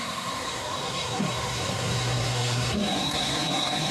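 Flashforge Dreamer 3D printer humming steadily at rest, its print just finished. A small click about one and a half seconds in, and a sharper click about three seconds in.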